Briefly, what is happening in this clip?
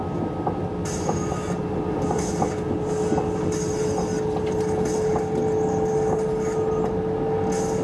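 Inside the cabin of an SJ 3000 (X55) electric train running at speed: a steady rumble of wheels on rail and air rushing past.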